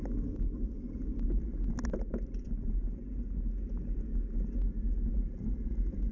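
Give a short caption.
Mountain bike rolling along a dirt trail, heard from a handlebar-mounted camera: a steady low rumble from the knobby tyres on the dirt and the bike's vibration, with a few sharp clicks and rattles from bumps.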